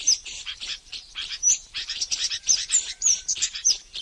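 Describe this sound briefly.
Small songbirds chirping and twittering without pause: a dense run of sharp high ticks and chirps.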